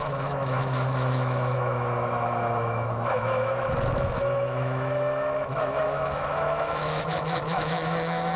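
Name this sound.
car engine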